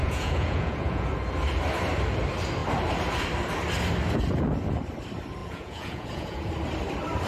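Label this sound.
subway train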